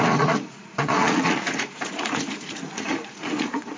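Caterpillar 432E backhoe bucket digging into soil and stones, scraping and grating. Two loud bursts come in the first two seconds, followed by shorter, irregular scrapes.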